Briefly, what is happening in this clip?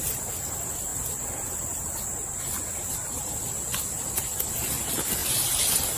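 Footsteps through leafy undergrowth, with the rustle of brush, clothing and a body-worn camera over a steady hiss.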